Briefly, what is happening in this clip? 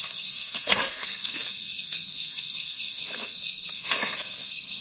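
Night insects.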